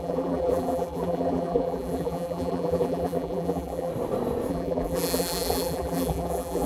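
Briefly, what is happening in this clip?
An Indian express train with LHB coaches running around a curve, its wheels squealing on the rails with a steady high tone over the running noise.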